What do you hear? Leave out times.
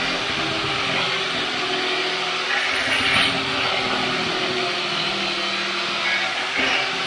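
Angle grinder running steadily while grinding old Bondo body filler off a car's steel quarter panel.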